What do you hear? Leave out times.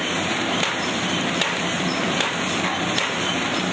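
Paper bag making machine running, a steady, rapid mechanical clatter of repeated knocks as it feeds kraft paper from the reel.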